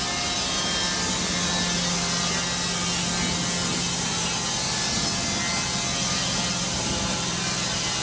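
Steady loud hiss of compressed air in a paint spray booth, from a spray gun laying candy red paint on a brake caliper, with a steady low hum underneath.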